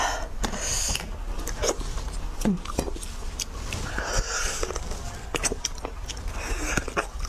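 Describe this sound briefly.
Close-miked wet mouth sounds of a person eating braised beef bone marrow in spicy sauce: sticky chewing with many small lip smacks and clicks, and a few short slurps.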